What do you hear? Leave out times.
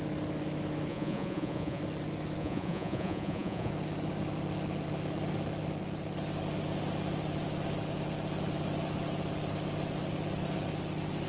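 Small plane's engine and propeller droning steadily, heard from inside the cabin, with a hum held at one pitch under a loud rushing hiss.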